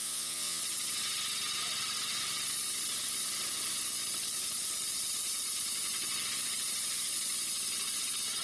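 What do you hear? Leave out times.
Homemade portable sawmill.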